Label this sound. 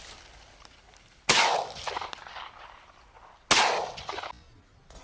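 shotgun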